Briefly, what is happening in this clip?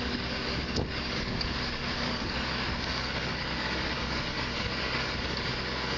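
Marine travel hoist's engine running steadily under load as the hoist lifts a sailing yacht in its slings, a low, even drone.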